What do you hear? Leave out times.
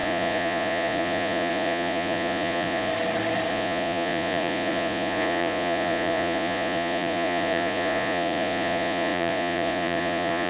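Tetras ultralight's engine and propeller droning steadily in cruise flight, with the rush of airflow over a camera mounted outside the fuselage.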